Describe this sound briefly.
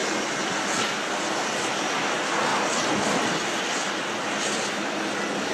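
Steady, distant jet-engine noise from airliners at the airport, an even rushing sound with no clear pitch.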